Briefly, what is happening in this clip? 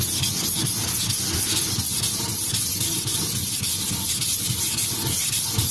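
Carbon-steel nakiri blade rubbing on a wet whetstone in its slurry: a steady gritty hiss of sharpening.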